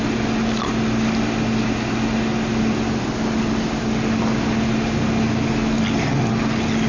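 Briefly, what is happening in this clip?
A steady low mechanical hum, with a few isolated sharp clicks.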